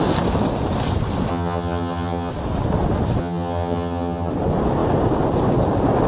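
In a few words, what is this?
wind noise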